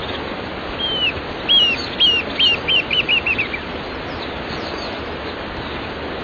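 Narrow-billed woodcreeper (chinchero chico) singing: a run of about nine falling notes, starting about half a second in, that come faster and shorter as the run goes on, over a steady background hiss.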